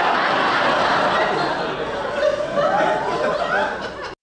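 A group of people laughing and chuckling, loudest at the start and cut off abruptly near the end.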